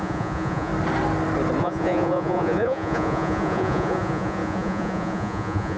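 A steady low mechanical hum, with a voice speaking briefly from about a half to two and a half seconds in.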